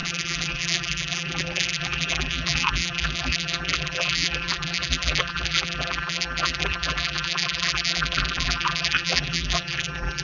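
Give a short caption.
Wind buffeting an action camera's microphone as a steady low rumble, under an even hiss with faint, scattered small ticks.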